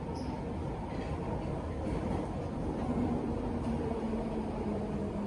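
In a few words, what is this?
subway train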